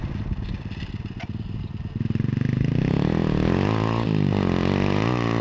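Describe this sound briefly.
Pit bike engine revving as the bike is ridden, its pitch climbing and dropping over and over with the throttle and gear changes.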